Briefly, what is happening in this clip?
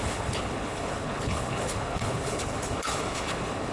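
Badminton rally: a dozen or so sharp smacks of rackets striking the shuttlecock at irregular intervals, mixed with the players' footwork on the court, over a low steady arena hum.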